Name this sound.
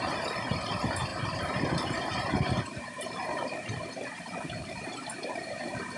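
rain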